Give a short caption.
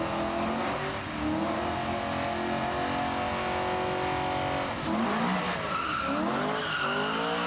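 Drag-racing V8 engines revving over and over, the pitch rising and falling in repeated surges, from the Ford Falcon XR8 ute and the car beside it, with tyre squeal as the XR8 spins its rear tyres in a burnout.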